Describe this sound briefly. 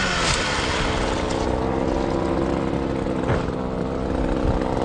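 Two-stroke gas pole saw idling.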